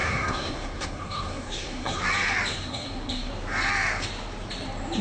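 A crow cawing four times, a harsh call about every one and a half seconds, over a fast, steady high-pitched chirping.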